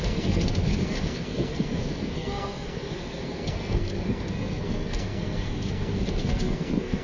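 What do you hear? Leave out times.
Steady low rumble of a car's road and engine noise, heard from inside the moving car.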